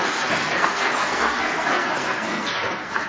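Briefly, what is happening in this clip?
Audience applauding.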